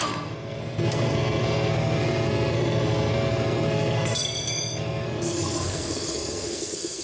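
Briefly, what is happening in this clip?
Pneumatic impact wrench rattling in several short bursts as it undoes the tractor's front-axle bolts, over a steady machine hum that carries on after the wrench stops and gradually fades.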